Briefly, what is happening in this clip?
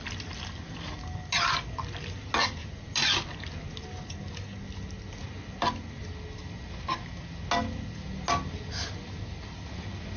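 Metal spatula stirring a thick coconut-milk potato stew in a wok, scraping and clinking against the pan in irregular strokes. There are about a dozen of them.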